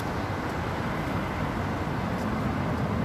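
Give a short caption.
City street traffic.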